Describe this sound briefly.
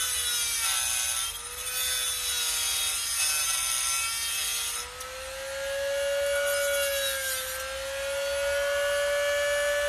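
Handheld mini grinder running continuously as it cuts into a plastic headlight housing. Its motor whine sags and rises in pitch as the cut loads and frees it, with a rasping cutting noise over it.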